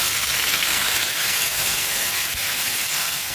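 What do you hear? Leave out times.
Green chilli, ginger and cumin paste frying in hot refined oil in a kadai, sizzling with a steady, loud hiss as it is stirred.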